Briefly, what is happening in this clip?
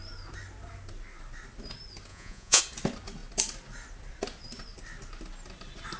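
Clicks and knocks of wires and plastic breaker parts being handled in a wall-mounted distribution board.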